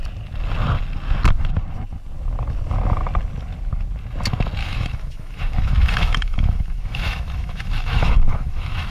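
Wind rumbling on the microphone and water splashing around a plastic kayak, with two sharp knocks against the hull, about a second in and again near the end.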